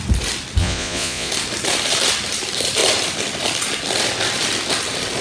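A plastic snack bag crinkling and crackling irregularly as it is handled and worked open by hand, with a sharper crackle about two and a half seconds in.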